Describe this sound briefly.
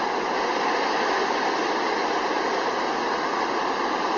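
Dam discharge: a deep, steady rush of water jetting off a dam's curved spillway lip.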